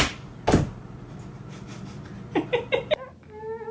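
A cat jumping onto a kitchen counter: a loud thump, then a second thump less than a second later, over a steady low hum.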